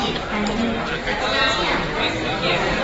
Taipei city, Taiwan - inside the Airport
9 November, 12:52